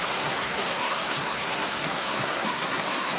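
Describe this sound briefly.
Shallow rocky stream running over stones in small riffles, a steady rushing and babbling of water.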